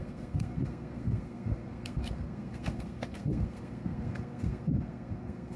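Hands folding and handling a cardstock paper finger puppet close to the microphone. Irregular soft thumps and knocks come with a few crisp paper clicks and creases, over a faint steady hum.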